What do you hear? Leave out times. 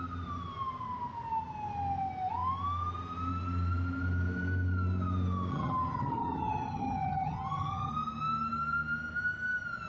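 Fire engine wail siren.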